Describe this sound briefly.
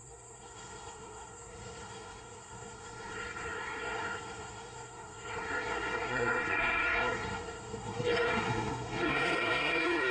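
SEPTA train's horn sounding the grade-crossing signal as it approaches: two long blasts, a short one and a final long one, each louder than the last. Under it the crossing bell rings in a steady repeating pulse.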